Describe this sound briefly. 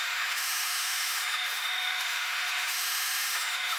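Halverson HWP150 skid-steer firewood processor sawing through a log: its chainsaw bar cuts with a steady whine over the skid steer's engine, with scattered knocks of wood.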